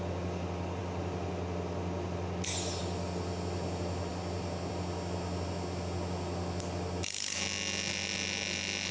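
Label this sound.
TIG welder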